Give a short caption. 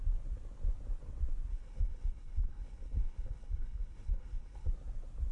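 Low rumbling thumps and rustling against a chest-mounted camera's microphone, the noise of body movement and wind on the mic.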